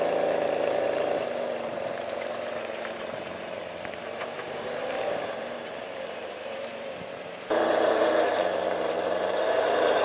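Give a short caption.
Ferrari 599 GTB's naturally aspirated V12 running at low revs on its factory exhaust, with small rises and falls in revs.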